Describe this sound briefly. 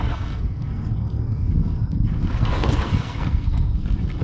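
Wind buffeting the microphone in a steady low rumble, with several short bursts of water splashing.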